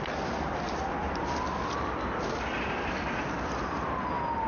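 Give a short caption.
Emergency vehicle siren in a slow wail.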